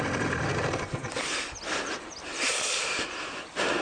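IZh Jupiter-3 two-stroke twin motorcycle engine running for about the first second, then fading away, followed by a few short bursts of rushing, hissing noise.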